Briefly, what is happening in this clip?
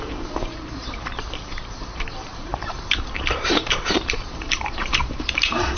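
Close-up mouth sounds of a person biting and chewing braised mushrooms.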